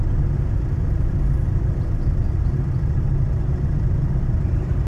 Sahurs, France - La Bouille - Sahurs ferry
We are crossing the Seine river, using the Ferry from Sahurs and going to La Bouille.
19 September 2016